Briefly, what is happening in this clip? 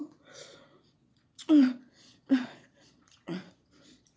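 A person's short pained groans and sharp breaths in a string of separate bursts, a reaction to the burning heat of very spicy noodles.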